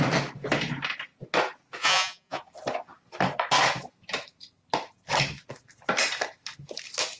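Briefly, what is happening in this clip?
Hands unwrapping and opening a sealed hockey card box: irregular crinkling, scraping and knocking as the wrapping comes off, the outer box is opened and the black metal tin inside is handled and its lid lifted.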